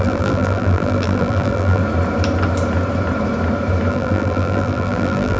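Portable diesel heater running steadily on its lowest heat setting, burning clean: a steady low hum of the burner and blower with a few faint scattered ticks.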